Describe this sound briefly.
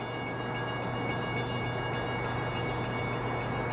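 NJ Transit commuter train approaching, its sound growing slowly louder.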